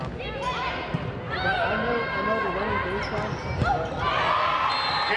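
Volleyball rally: a few sharp smacks of the ball being served and played, under players and spectators shouting and cheering, the shouts getting louder and denser near the end.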